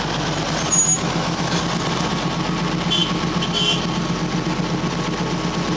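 Darjeeling Himalayan Railway toy train running, heard from on board: a steady rumble of the narrow-gauge train with a constant low hum. Two brief high-pitched squeals come about three and three and a half seconds in.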